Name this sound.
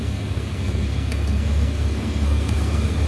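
rumble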